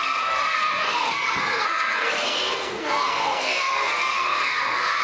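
Many children's voices shouting and cheering at once, a crowd of high voices with a short dip about two and a half seconds in.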